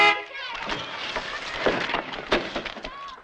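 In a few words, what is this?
car horn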